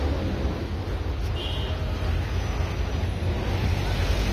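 Steady low engine rumble, with a brief high chirp about one and a half seconds in.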